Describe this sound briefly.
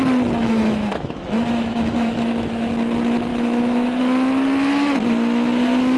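Legends race car's Yamaha motorcycle engine at racing speed, heard from inside the cockpit: revving up through the gears with several quick upshifts, holding a long steady note flat out.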